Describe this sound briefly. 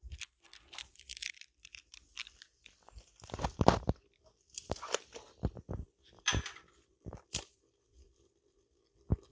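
Small dry sticks snapped by hand and fed into a rocket stove's feed tube.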